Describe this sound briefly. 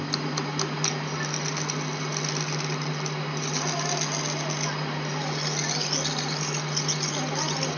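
Metal lathe running with a steady hum while a flat hand file is held against the spinning steel shaft, giving a rasping scrape.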